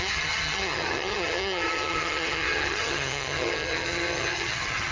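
Small 80 cc racing motorcycle engine running at high revs, heard from the rider's onboard camera: its pitch wavers, then holds steady with a brief jump about three seconds in, and the note fades near the end, leaving a low rumble under steady wind rush.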